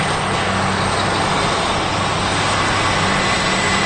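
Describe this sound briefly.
Claas Lexion 750 Terra Trac combine harvester running under load while harvesting grain: a steady, loud engine drone with a dense mechanical rush over it and thin constant whines high above.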